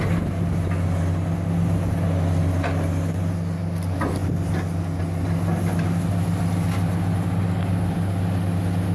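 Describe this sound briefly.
Heavy diesel engines of demolition excavators running steadily under load, with scattered sharp cracks and clatters as the machines' crusher jaws break concrete and rubble falls.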